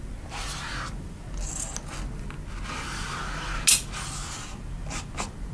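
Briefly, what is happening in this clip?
Small handling noises of drawing with a squeeze bottle of paint: faint rustling with a few sharp clicks.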